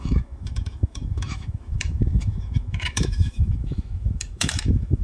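Thin copper wire, about 1 mm thick, being twisted by hand around another wire: scattered small clicks, ticks and scrapes of wire rubbing and springing against wire, over a low rumble.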